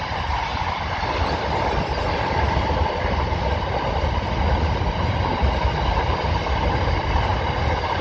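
Grain hopper wagons of a freight train rolling across a girder rail bridge: a steady rumble of steel wheels on the rails with a higher ringing note above it, growing a little louder about a second in.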